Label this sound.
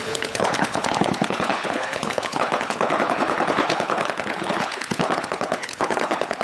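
paintball marker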